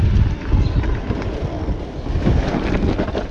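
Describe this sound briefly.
Electric mountain bike ridden along a dirt trail.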